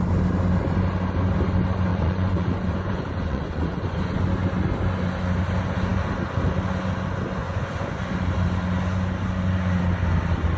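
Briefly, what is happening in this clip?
Kubota DC70 combine harvester's diesel engine running steadily under load with a low drone, its cutting and threshing machinery adding a rushing noise as it harvests rice.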